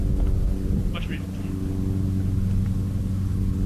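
A steady, low, motor-like hum with a faint, brief voice about a second in.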